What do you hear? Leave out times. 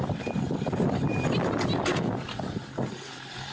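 Large hydraulic excavator's diesel engine running under load as the boom and ripper attachment move, the engine level rising and falling with the work, with a few knocks.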